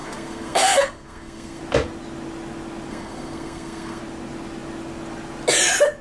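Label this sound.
cough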